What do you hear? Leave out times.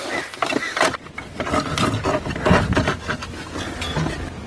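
Plastic steering-column trim shroud being handled and pried off around the ignition lock, with rustling and a few sharp clicks as its clips let go.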